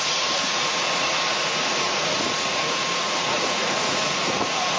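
Steady, loud rushing noise of a fire engine pumping water, with hose streams spraying. A steady high-pitched tone runs through it.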